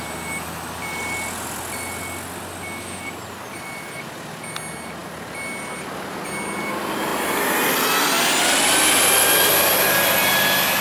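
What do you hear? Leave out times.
Roadside traffic.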